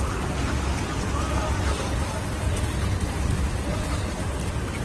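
Steady rain falling on a wet street, with a low rumble underneath.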